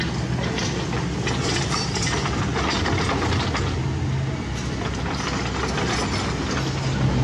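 CAT mini excavator's diesel engine running steadily with a low hum, a little louder near the end, with irregular clicks and knocks over it.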